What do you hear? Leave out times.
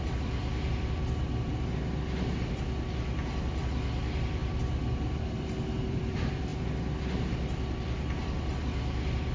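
A machine running steadily with a low hum and a few steady tones, with faint clicks throughout.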